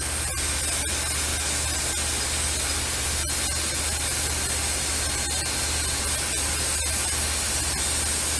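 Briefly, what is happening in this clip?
Steam locomotive venting steam: a loud, steady hiss that holds unbroken throughout, over a constant low hum.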